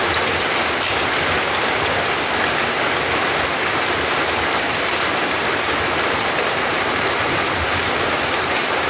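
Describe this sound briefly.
Steady rain falling: an even hiss with scattered drops.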